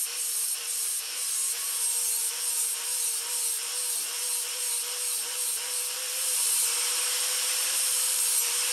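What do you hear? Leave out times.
Handheld angle grinder grinding a steel seax blade made from an old farrier's rasp.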